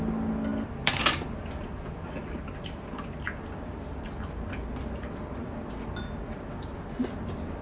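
Metal chopsticks clattering against a stainless steel cooking pot, sharpest about a second in, followed by scattered small clicks of utensils and dishes while eating.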